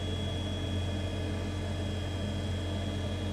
External SCSI storage enclosure noise-drone
Hard-Disk-Drive, Noise, Loopable, Drone, Computer, HDD, Retrocomputing, Disk-Drive, Old, Computer-Fan